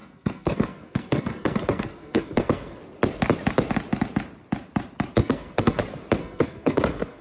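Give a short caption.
Consumer firework cakes (compound batteries) firing.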